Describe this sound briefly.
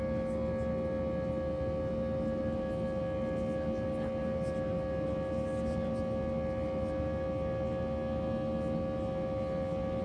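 Jet engines of an Airbus A320-family airliner heard inside the cabin during the climb after takeoff: a steady drone with one strong fixed tone over a rushing noise.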